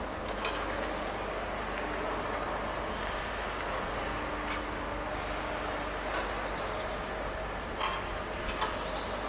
L'Aquila, Piazza Chiarino - 42.35307, 13.39895
L'Aquila AQ, Italy